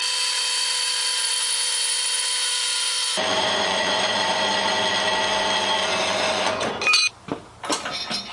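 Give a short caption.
Horizontal metal-cutting bandsaw running and cutting through 50 by 6 mm aluminium flat bar: a steady machine whine with several held tones.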